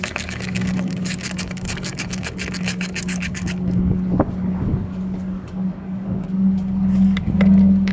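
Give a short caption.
Hand tools working bolts under the hood: a ratchet clicking in quick runs, with metal and plastic scraping and tools clinking, over a steady low hum.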